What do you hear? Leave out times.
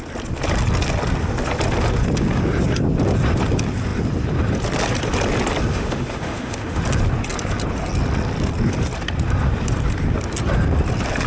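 Mountain bike ridden fast down a dirt trail: tyres crunching over dirt and rock, the bike knocking and rattling over bumps, with wind buffeting the helmet-camera microphone.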